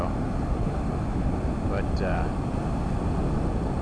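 Excess storm water from the deep tunnel pouring out through a row of open outlet gates into the river channel, a loud, steady rush of churning water. It is a big release of floodwater stored underground after heavy rain.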